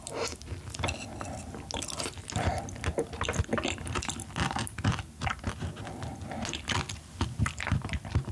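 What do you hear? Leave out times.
Close-miked chewing of soft yellow stingray liver: a steady run of irregular mouth clicks and smacks.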